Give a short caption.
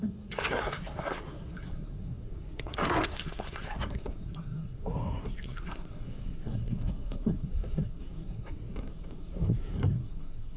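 Splashing and sloshing at a kayak's side as a small fish is released into the river. There are several short splashes.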